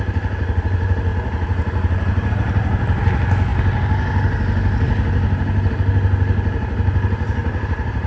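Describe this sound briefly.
Engine running with a steady, multi-toned hum and low rumble.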